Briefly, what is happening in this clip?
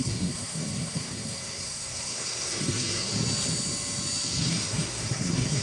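Align T-Rex 250 electric RC helicopter hovering and manoeuvring overhead: a steady high whine from its motor and spinning rotor.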